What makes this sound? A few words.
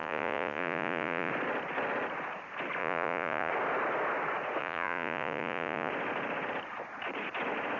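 gunfire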